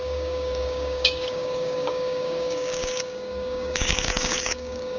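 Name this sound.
welding arc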